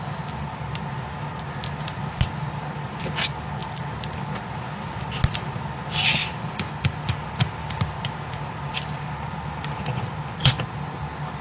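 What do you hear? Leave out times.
Small plastic building bricks clicking and snapping as they are handled and pressed together.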